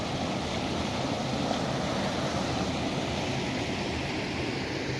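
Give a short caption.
Water running along a stone-lined channel.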